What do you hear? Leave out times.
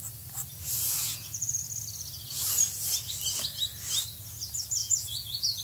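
Songbirds singing in woodland, with repeated quick trilled phrases coming and going.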